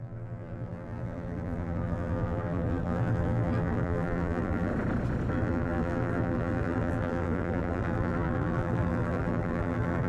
Murano, Venezia, Italie - Working on boat
Men working on a boat in Murano, Zoom H6
21 October, 14:18